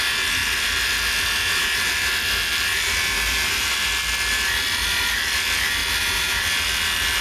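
Electric dog grooming clippers with a size 15 blade running steadily, a continuous buzz as they are pushed against the grain through the dog's coat on the cheeks.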